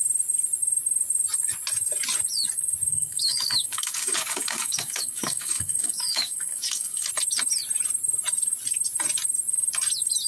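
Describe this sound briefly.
Dry woven coconut-leaf basket and twine crackling and rustling as they are handled and tied onto a bamboo frame.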